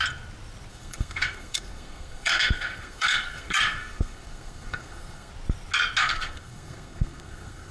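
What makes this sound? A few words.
climbing gear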